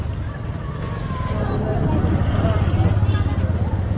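A vehicle engine running steadily at low revs close by, a low even throb that grows a little louder about two seconds in, with faint voices in the background.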